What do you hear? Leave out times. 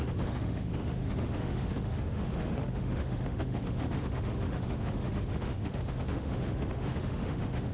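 Harley-Davidson V-twin motorcycle cruising at a steady speed, its low exhaust drone under heavy wind rush on the action camera's microphone.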